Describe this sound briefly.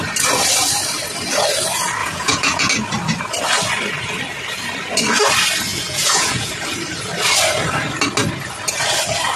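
Metal clanks of a lid on a kadai.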